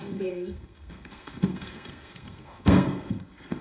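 A short knife prying at a pearl oyster's shell, with faint scraping, a small knock, and then one loud sharp crack about three seconds in.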